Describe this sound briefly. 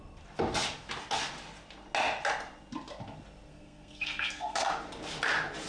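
Kitchen handling sounds.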